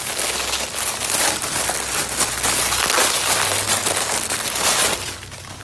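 Plastic crinkling and rustling as something is handled for about five and a half seconds, with louder surges about a second and a half and three seconds in, then fading.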